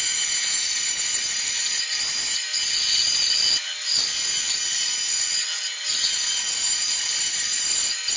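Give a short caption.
Paper rustling and crinkling as a paper pattern is handled and laid on a board.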